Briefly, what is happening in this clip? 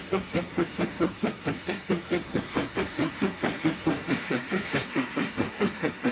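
GWR Manor class 4-6-0 steam locomotive working a freight, its rhythmic exhaust beats growing louder as it approaches and passes.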